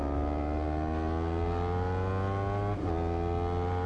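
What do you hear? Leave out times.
Honda CBR250RR's parallel-twin engine heard from the rider's seat, with low wind rumble.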